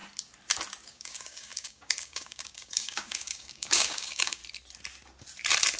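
Foil wrapper of a Pokémon TCG booster pack crinkling as it is torn and pulled open by hand. The crackles come irregularly, with louder bursts about three and a half seconds in and near the end.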